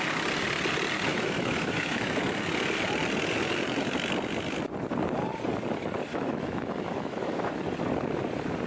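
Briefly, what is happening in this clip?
Motorcycles riding in convoy, with a steady rush of engine and wind noise. Over it, a police siren gives short blips that sweep up and hold.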